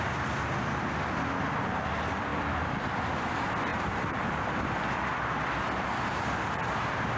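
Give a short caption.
Steady roar of traffic noise, even in loudness throughout.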